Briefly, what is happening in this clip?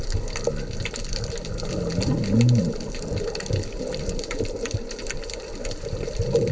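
Underwater sound picked up by a camera in its housing: a steady rush and slosh of moving water.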